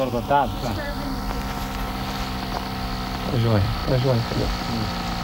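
A man's voice says a few short words, once at the start and again about three and a half seconds in, over a faint steady hum.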